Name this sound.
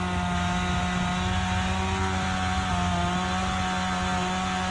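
chainsaw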